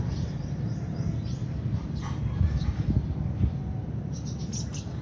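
Small birds chirping in quick, short calls, clustering thickly near the end, over a steady low background rumble.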